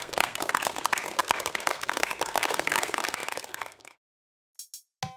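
Audience applause, many hands clapping at once, fading out about three and a half seconds in and then cutting to silence.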